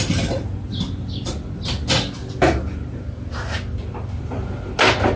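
Steel roller tool chest being searched for a 9/16 socket: a few small metal clicks and clinks, then one louder clack about four and a half seconds in as a drawer is pulled open.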